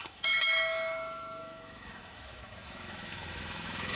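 A couple of faint clicks, then a single ringing, bell-like tone that starts suddenly and fades away over about a second and a half.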